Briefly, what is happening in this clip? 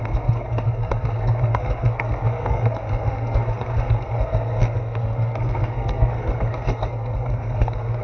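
Bicycle rolling over a concrete sidewalk, heard through a handlebar-mounted GoPro: a steady low rumble of tyre and handlebar vibration with frequent small rattles and knocks.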